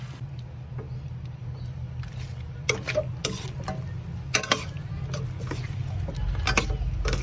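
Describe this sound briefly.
Metal spoon clinking and scraping against a stainless steel pan while stirring chicken in thick ketchup sauce.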